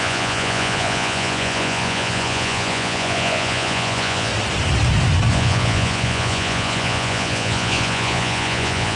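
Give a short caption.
Heavy rain falling steadily as an even hiss.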